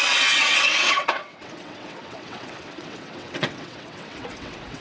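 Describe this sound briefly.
Circular saw running through a board.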